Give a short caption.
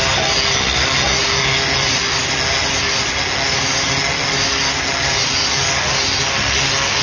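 Electric hand grinders grinding a cast-iron engine block: a steady motor whine with the abrasive scraping the metal.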